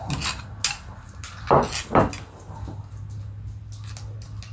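Metal cutlery clinking against a dinner plate while eating: four or five sharp separate clinks in the first half, the loudest a little under two seconds in.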